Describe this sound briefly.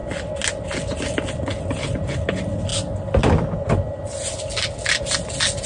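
Spice shakers and a pepper grinder being worked by hand: soft clicks and taps.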